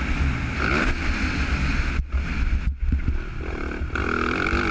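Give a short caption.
Yamaha motocross bike's engine being ridden hard, revving up and falling back again and again, with steady wind buffeting on a helmet-mounted microphone and frequent brief knocks.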